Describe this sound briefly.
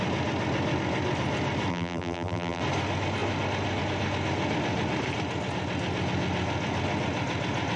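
Backhoe's diesel engine running steadily, heard from inside the operator's cab, with a fast even firing beat.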